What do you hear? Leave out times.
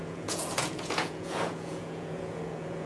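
A clear plastic pattern ruler being slid across and set down on pattern paper.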